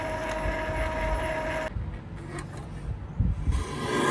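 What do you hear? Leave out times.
Epson EcoTank inkjet printer running a print job, its mechanism whirring with a steady hum in two stretches.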